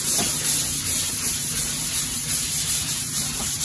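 Cloth rag wiping chalk off a chalkboard: a steady rubbing hiss in repeated strokes.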